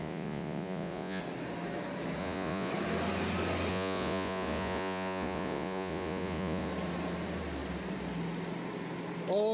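Low rumble of a heavy vehicle passing on a city street, building a couple of seconds in and fading out near the end, over a steady hum and general street noise. A voice starts just at the end.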